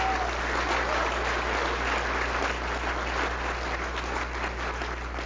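Audience applauding, dying down near the end.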